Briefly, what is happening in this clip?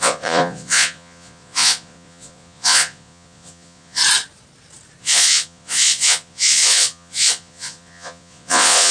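Hand tool rubbing and scraping over fresh cement plaster on concrete stair treads in repeated rasping strokes.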